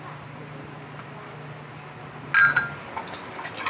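One sharp, ringing clink of a utensil against a dish about two and a half seconds in, followed by a few softer clicks, over a faint low hum.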